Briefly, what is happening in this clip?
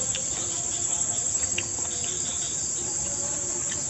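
Steady, high-pitched chorus of insects, most likely crickets.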